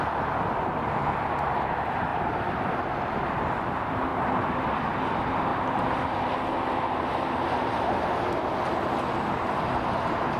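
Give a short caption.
Steady, loud vehicle noise with no single event standing out.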